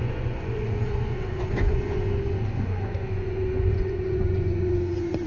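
Tobu 10030 series electric train running on the line: a steady rumble of wheels on rail with a motor and gear whine that slowly falls in pitch. There is a faint knock about one and a half seconds in.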